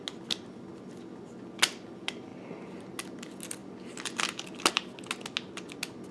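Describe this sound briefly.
Scattered light clicks and rattles of a metal saw chain and steel guide bar being handled and fitted onto a chainsaw drill attachment.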